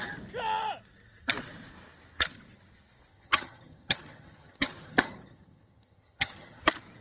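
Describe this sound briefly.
Fireworks going off: about a dozen sharp bangs at irregular spacing, some in quick pairs.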